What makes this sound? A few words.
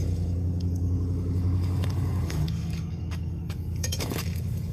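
machine hum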